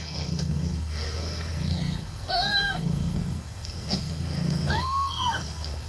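Newborn kittens giving two short, high-pitched mews, about two and a half and five seconds in, with a soft low purr pulsing underneath.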